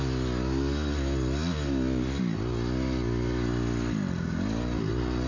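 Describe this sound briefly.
A 2006 Honda CRF250R's single-cylinder four-stroke engine, heard close from on board while riding a motocross track. It revs up and drops back again and again as the throttle is opened and closed through corners and shifts.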